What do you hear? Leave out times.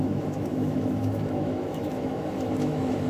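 Cabin noise of a Dash 8 turboprop rolling slowly on the runway after landing.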